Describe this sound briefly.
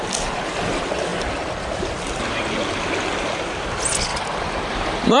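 River current rushing and foaming over bankside rocks, a steady wash of water.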